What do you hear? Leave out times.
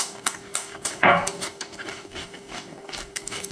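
Close-up chewing of thin slices of pickled sushi ginger.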